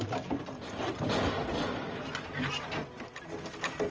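Junk being handled: a large white tub shifted and lifted out of a pile of loose debris, with irregular knocks and clatter and a stretch of rough scraping about a second in.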